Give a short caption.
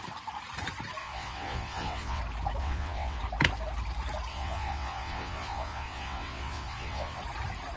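A steady hiss with scattered sharp metal clinks and knocks as a skimming ladle works dross off a crucible of molten aluminium.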